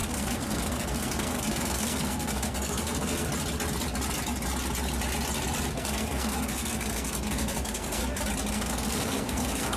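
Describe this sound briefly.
Drag car's engine running steadily with a deep rumble, crowd voices mixed in.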